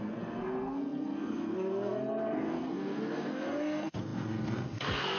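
Sports car engine accelerating hard, its pitch climbing over several seconds. About two-thirds of the way in it cuts off abruptly to a loud hiss of tyres spinning in a burnout.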